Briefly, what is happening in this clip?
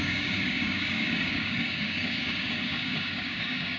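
Duewag DH2 diesel multiple unit's engine working hard as the railcar pulls away, its deep rumble and engine tone fading steadily into the distance.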